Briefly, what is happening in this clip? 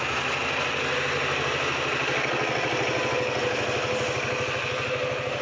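Kamco power tiller's single-cylinder diesel engine running steadily as the two-wheel tractor is driven over a thick layer of straw, with slight shifts in engine pitch.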